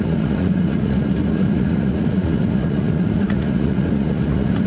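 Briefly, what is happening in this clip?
Cabin noise inside a Boeing 737-800 taxiing, its CFM56-7B jet engines running steadily at taxi power: an even drone with a few held tones.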